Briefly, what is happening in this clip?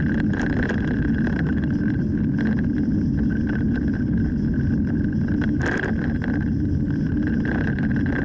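Steady road noise inside a moving car's cabin: engine and tyre drone at cruising speed.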